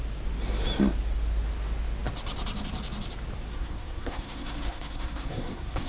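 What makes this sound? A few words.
charcoal on paper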